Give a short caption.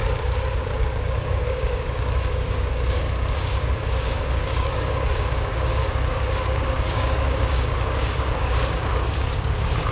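Fordson Model N's 4.4-litre four-cylinder petrol/TVO engine running steadily under load as it pulls a two-furrow trailed plough.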